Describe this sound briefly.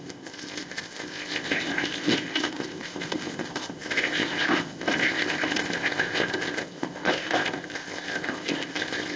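Wire whisk stirring a thick flour-and-date batter in a glass bowl.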